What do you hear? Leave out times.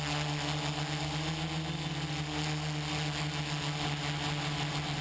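A quadcopter's electric motors and propellers running in flight, heard from a camera mounted on its frame: a loud, steady buzz whose pitch wavers briefly several times.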